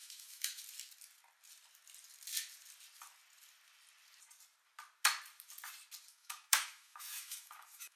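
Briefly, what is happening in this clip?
Garlic being prepared on a wooden cutting board.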